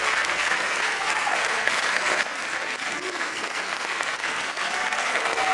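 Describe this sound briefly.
Concert audience applauding steadily.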